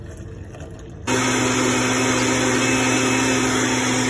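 A Hamilton Beach countertop blender starts abruptly about a second in and runs at a steady speed, blending the liquid orange gelatin into the cream with a constant motor hum.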